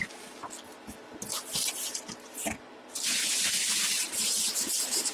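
Plastic bag around a full-size football helmet crinkling and rustling as it is handled: scattered light crackles at first, then a louder run of crinkling starting about two and a half seconds in and lasting a couple of seconds.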